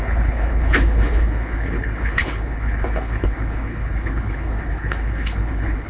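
Scattered small clicks and knocks of plastic USB testers and USB plugs being handled, pulled out and pushed in, the loudest about two and a half seconds in, over a steady low hum.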